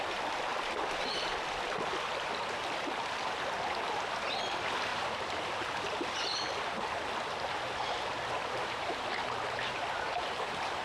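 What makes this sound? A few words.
creek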